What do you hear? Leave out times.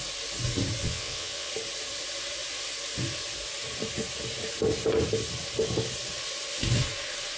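Vegetables frying in oil in a stainless pot.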